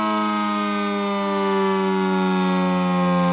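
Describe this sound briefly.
ACA Cyclone 125 electromechanical siren sounding.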